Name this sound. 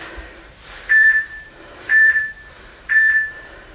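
interval timer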